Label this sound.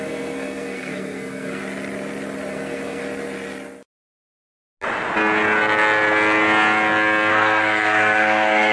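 ship horn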